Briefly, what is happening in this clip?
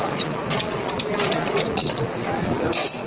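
Stainless steel mugs and ceramic cups clinking and clattering as coffee is prepared: a string of sharp clinks.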